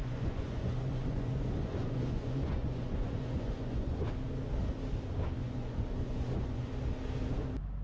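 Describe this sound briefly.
Small boat's engine running steadily underway, with wind buffeting the microphone and occasional knocks of the hull on the chop.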